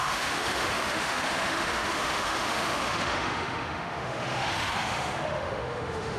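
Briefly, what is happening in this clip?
Jet-engine-powered golf cart running.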